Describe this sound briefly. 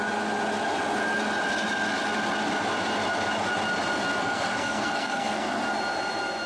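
GT22 diesel-electric locomotive running light past at close range, its diesel engine and wheels growing louder as it nears and fading as it moves away, with a steady high whine.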